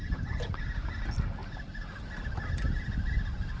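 Low rumbling wind and water noise around a small aluminium boat, with a faint steady high whine through the first half and one sharp thump near the end.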